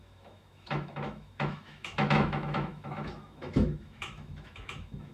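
Screwdriver driving a screw through the door closer's bracket into the screen door frame: an uneven run of knocks and scrapes, busiest about two to three seconds in, stopping shortly before the end.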